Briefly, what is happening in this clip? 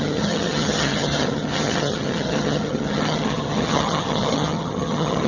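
Heavy thunderstorm downpour driven by gusting wind, a loud, steady wash of rain heard from behind a window.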